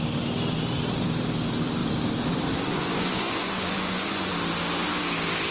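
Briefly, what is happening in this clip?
Unlimited super stock pulling tractor's turbocharged diesel engine making a pull.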